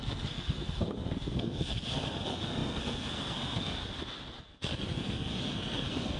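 Sea surf breaking and washing up the shore, with wind buffeting the microphone. The sound drops out for an instant about four and a half seconds in, then a wave bursts into spray right at the microphone.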